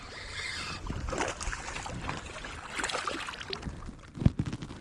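Water splashing and sloshing as a hooked bass is landed, with knocks and handling noise. There is one sharp thump about four and a half seconds in.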